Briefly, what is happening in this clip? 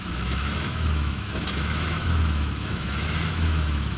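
Diesel farm tractor engine labouring under load, revving up and down in repeated surges as it strains to pull a trolley heaped with earth, its rear wheels bogged in soft ground.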